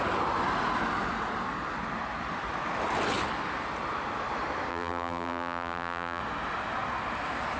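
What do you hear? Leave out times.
Road traffic on a multi-lane city road.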